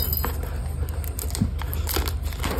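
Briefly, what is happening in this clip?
Clear plastic wrap being peeled off a small cardboard product box and crinkled in the fingers: faint, scattered crackles and rustles.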